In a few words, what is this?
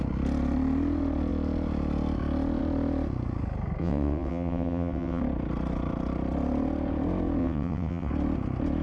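dirt bike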